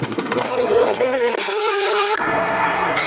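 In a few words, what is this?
race car engine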